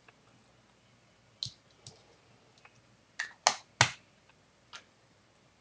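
Sharp clicks and taps of small hard objects being handled: a few scattered ones, then three loud ones in quick succession about three seconds in, and a last one a second later.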